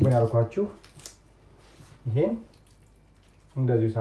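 A man speaking in short phrases, with pauses between them.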